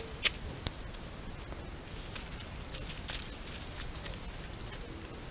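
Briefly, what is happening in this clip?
Wild boar moving and rooting in dry leaf litter close to a trail camera: steady rustling with scattered sharp crackles of leaves and twigs, over a continuous high-pitched hiss.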